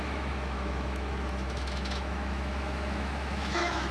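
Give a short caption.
Caterpillar 320CL long-reach excavator's diesel engine running as it works, with a low rumble that drops away and comes back several times. A few short knocks sound over it.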